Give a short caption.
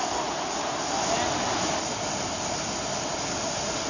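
Whitewater of a river waterfall rushing steadily.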